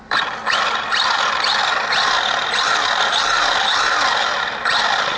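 Electric motor and drivetrain of a Tamiya XV-02 four-wheel-drive RC rally car, throttled in quick blips so that its whine sweeps up and down about twice a second. It starts abruptly about a third of half a second in.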